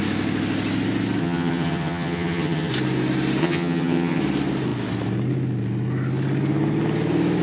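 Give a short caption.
Dodge Charger SRT8's 6.4-litre HEMI V8 heard from inside the cabin while driving.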